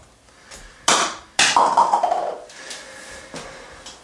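A mobile phone tossed down onto a hard surface: two sharp knocks about half a second apart, the second followed by a short rattling clatter as it settles.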